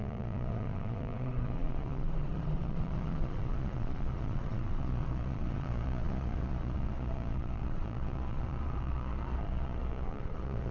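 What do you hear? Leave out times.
Car engine heard from inside the cabin while driving at speed, with loud tyre and wind noise.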